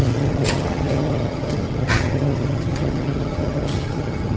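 Steady low mechanical hum, with two brief noises, one under a second in and one about two seconds in.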